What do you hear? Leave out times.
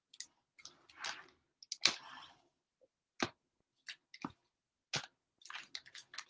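Sealed plastic-wrapped trading card packs being handled and stacked on a table: crisp taps and clicks as packs are set down, with several stretches of crinkling wrapper rustle.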